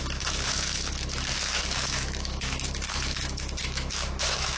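Packaging crinkling and rustling as it is handled, a dense run of quick crackles.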